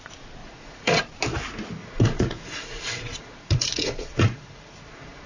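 Hands handling cross-stitch materials and thread: about half a dozen light, sharp clicks and taps, with brief rustling between them.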